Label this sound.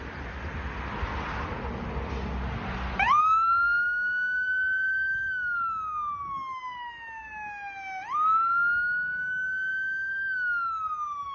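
fire engine siren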